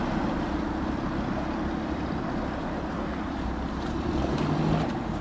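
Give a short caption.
Small cabin cruiser's engine running at a slow steady speed as the boat passes close by, a low drone.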